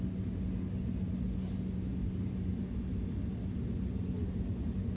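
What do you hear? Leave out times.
Cabin noise of a regional jet taxiing on the ground: a steady low rumble from the jet engines and airframe with a constant low hum.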